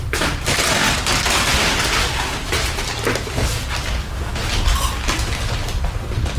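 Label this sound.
plastic packet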